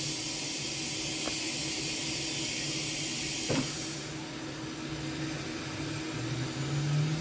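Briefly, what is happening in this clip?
Compressed air hissing from the PrintNC CNC router's automatic tool changer during a tool change: a falling hiss.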